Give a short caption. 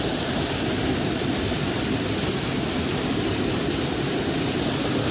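Small mountain-stream waterfall pouring into a plunge pool: a steady, unbroken rush of falling water.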